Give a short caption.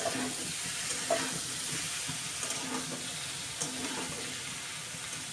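Chicken pieces sizzling steadily as they fry in oil in a metal wok, with a metal spatula stirring and scraping against the pan in scattered clicks.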